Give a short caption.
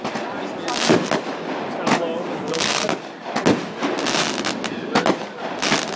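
Aerial fireworks bursting in a continuous barrage.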